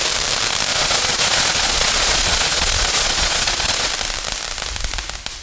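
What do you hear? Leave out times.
Consumer fountain firework ('Frog') burning: a loud, dense hiss full of rapid crackling.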